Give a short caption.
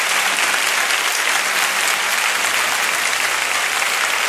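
Concert-hall audience applauding as the soloist comes on stage and bows.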